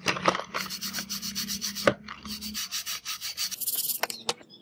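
A stiff bristle brush scrubbing rusty model car parts wet in a tub of cleaning liquid, in rapid scratchy strokes with a short break partway through. A brief high hiss and a few clicks follow as the scrubbing stops.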